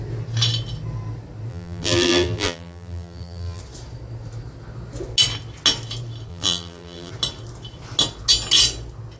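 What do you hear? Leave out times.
Steel spoon clinking and scraping on an iron tawa while dry coconut slices are roasted.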